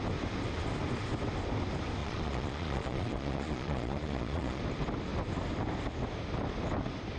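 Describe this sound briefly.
Steady wind rush over the microphone of a motorcycle riding at highway speed, mixed with engine and tyre noise.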